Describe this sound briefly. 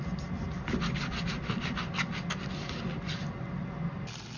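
Chicken frying in a nonstick pan.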